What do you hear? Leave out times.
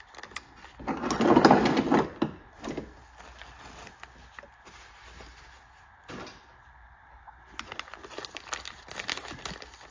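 Clear plastic bag crinkling and rustling as a new chainsaw piston is handled in it, with scattered light clicks and handling noises.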